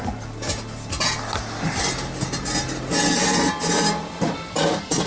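Metal exhaust parts clinking and knocking as the steel back box is worked loose from its hanger, with a louder scrape about two and a half seconds in.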